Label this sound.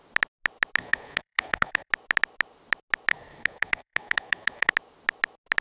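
keyboard typing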